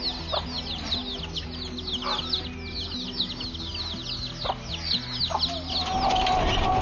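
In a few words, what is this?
chicks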